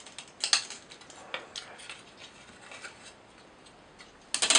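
Small laser-cut plywood parts clicking and rubbing as fingers press them into slots in a plywood board: a few scattered sharp clicks, then a quick run of clicks near the end.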